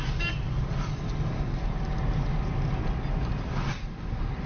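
Steady low rumble of a car's engine and tyres on the road, heard from inside the moving car. A short high-pitched beep sounds at the very start, and there is a faint thump near the end.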